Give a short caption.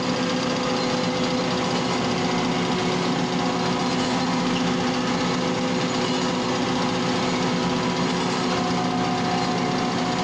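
Impact pulverizer grinding sawdust into powder, running steadily: loud, even machine noise with a steady hum.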